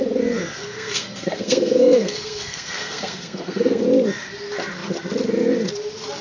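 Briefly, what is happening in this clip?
Guldar pigeon giving the repeated throaty courtship coo of a domestic pigeon.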